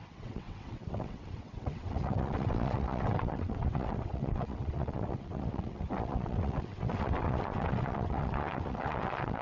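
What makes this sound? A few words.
wind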